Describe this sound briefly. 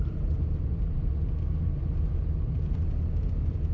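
Steady low rumble of engine and road noise, heard from inside the cab of a vehicle driving on a snow-covered road.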